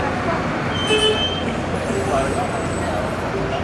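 Busy city-street background: road traffic and buses running past, with indistinct voices of passers-by. A brief high-pitched tone sounds about a second in.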